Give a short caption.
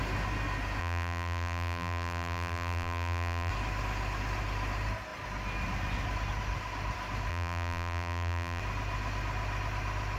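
Kenworth T360 tow truck's diesel engine running steadily while it drives the winch pulling a wrecked truck up the tilt tray, with a steady whine above the engine note.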